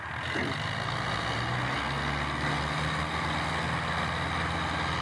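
Belarus tractor's diesel engine opened up to full throttle, revving up in the first half-second and then held at a steady high pitch. It is working under heavy load to drag a sugarcane-laden trolley stuck in soft, wet ground.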